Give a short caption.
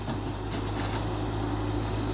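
Caterpillar 312 excavator's diesel engine running steadily under digging work, with several sharp knocks from the working excavator.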